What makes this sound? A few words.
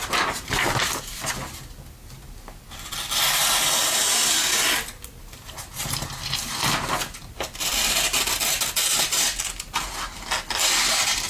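knife cutting paper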